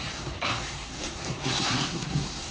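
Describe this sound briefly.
Cardboard box being opened by hand: packing tape and strapping cut and pulled away, and cardboard flaps scraping and rustling in short, irregular strokes.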